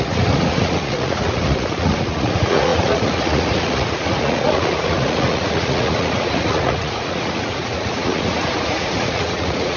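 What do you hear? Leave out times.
Strong wind blowing across the microphone over a choppy sea, with waves washing against the harbour quay and the moored boat's hull.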